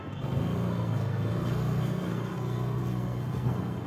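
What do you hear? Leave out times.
Street traffic.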